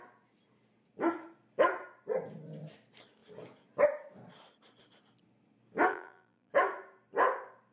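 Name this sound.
dog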